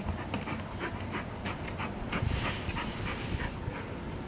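A large dog panting close up, restless and uneasy, with short clicks and taps scattered through it.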